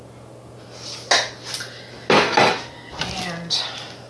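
A serving utensil clinking against a stainless saucepan and a plate while macaroni and cheese is dished out: a light click about a second in, then two sharp, loud knocks in quick succession just past the middle, followed by softer scraping.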